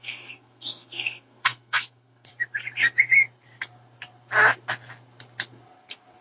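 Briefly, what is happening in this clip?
Budgerigar chattering and warbling: a quick, irregular jumble of short chirps, clicks and whistled notes.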